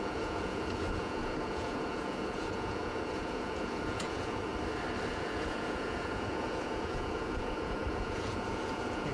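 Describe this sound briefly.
A steady mechanical hum runs throughout, with a few short sharp clicks and taps over it.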